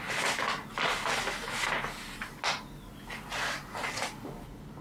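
Paper rustling as an envelope and a letter are handled and the sheet is unfolded, irregular crinkling with a few short, sharp crackles in the second half.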